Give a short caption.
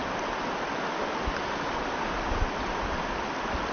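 Steady rushing of a river's current.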